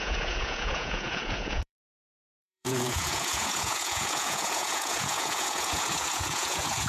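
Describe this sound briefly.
Water gushing out of a pipe onto grass, a steady rushing splash with hands playing in the stream.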